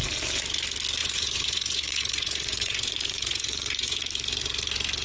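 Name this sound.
loudspeaker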